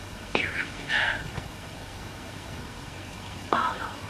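A woman whispering a couple of short words, with a long quiet pause of faint room tone between them.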